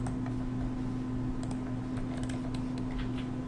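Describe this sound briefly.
Irregular light clicks of a computer mouse and keyboard being worked, over a steady low electrical hum.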